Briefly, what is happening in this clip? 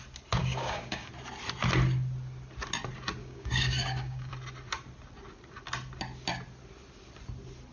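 Small, irregular plastic clicks, taps and scrapes as a screwdriver tip pries at the clips and parts of a car instrument cluster.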